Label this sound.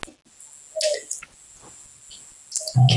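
mouse click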